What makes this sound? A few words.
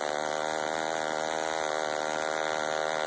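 chainsaw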